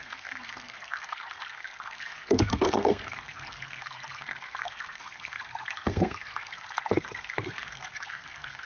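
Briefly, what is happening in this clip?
Hard plastic balls in a ball pit clattering in bursts as a hand and a plastic tub rummage through them, with scattered sharp plastic clicks and handling noises over a steady light hiss.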